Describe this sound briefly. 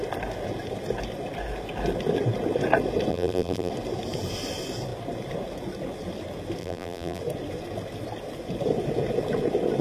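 Scuba diver breathing through a regulator underwater.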